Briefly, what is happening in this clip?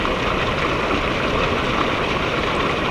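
Steady rush of running water, with no distinct events.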